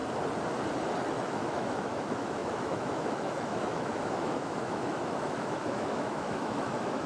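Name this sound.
river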